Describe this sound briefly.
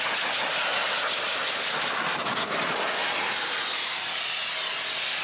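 Steady hiss of air from a handheld air-powered spray gun, with a bottle underneath, being worked over a car's wheel.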